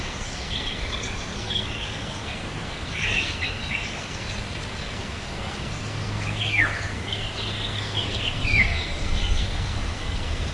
Schönhausen, Elbe, Kolonnenweg - floodplain ambience
ambience at Elbe river floodplain, birds and white noise from leaves in the wind. this was the former border to east germany, all the cart tracks are made for up to 40 tons of weight, for tanks and other military use.
(SD702, Audio Technica BP4025)
Schönhausen (Elbe), Germany, 19 May 2012